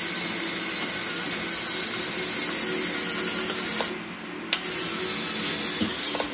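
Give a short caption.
Small electric motors of a Redcat Gen8 V2 RC crawler whirring.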